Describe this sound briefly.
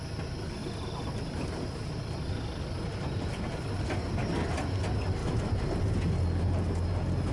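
Vehicle ride noise heard from on board: an engine running under a steady rumble of road noise, with scattered rattles.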